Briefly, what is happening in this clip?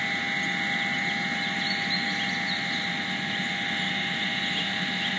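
Steady hum inside a stopped car's cabin, from its idling engine and ventilation fan, with no sudden sounds.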